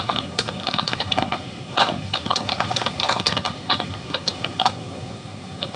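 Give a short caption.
Computer keyboard being typed on.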